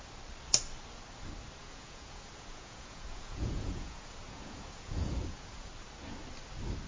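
A laptop heatsink's mounting tabs being bent back by hand: one sharp click about half a second in, then a few faint, soft handling sounds. The tabs are bent to add mounting pressure on the CPU and GPU.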